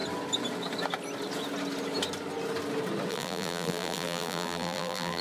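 Tank engine running as the tracked tank climbs onto and crushes a minivan, with clanking tracks and clicks of crunching metal over the steady engine noise. The sound cuts off abruptly near the end.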